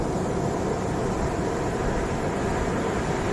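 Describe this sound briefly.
Ocean surf breaking and washing up a sandy beach: a steady, deep wash of noise.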